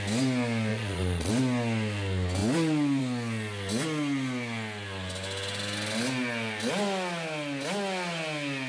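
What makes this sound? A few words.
motorcycle engine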